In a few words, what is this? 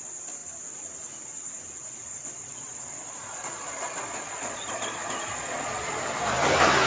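car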